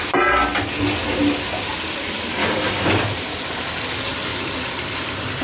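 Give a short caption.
Chicken pieces sizzling as they fry in a steel karahi, a steady hiss broken by five ringing metallic clanks of a steel bowl and spoon knocking against the pan.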